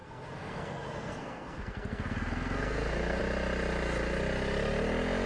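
Honda CRF300 Rally's single-cylinder engine pulling away and accelerating, its pitch rising and growing louder over the first few seconds, then running steadily.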